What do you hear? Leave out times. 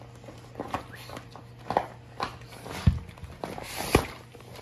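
A West Highland white terrier's paws, claws and nose working at an inflatable vinyl water play mat: irregular crinkles, taps and scrapes of the plastic, over a steady low hum.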